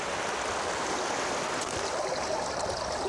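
Shallow mountain stream running over stones, a steady rushing of water, with a few faint clicks and rustles from about two seconds in.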